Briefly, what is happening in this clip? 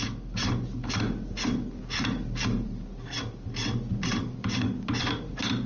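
Airsoft rifle suppressor being twisted by hand onto the flash hider.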